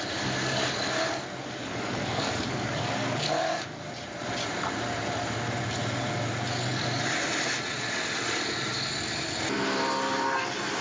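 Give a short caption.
Electric coconut grater machine running, a steady motor hum under a rasping, scraping noise of coconut being grated, with a few brief drops in level.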